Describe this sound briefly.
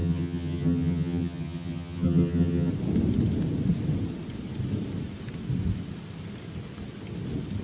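Thunderstorm: steady rain with rolling thunder. Low rumbles run throughout.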